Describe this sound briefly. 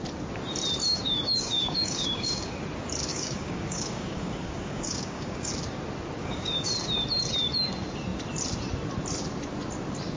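Small birds chirping over a steady background hiss.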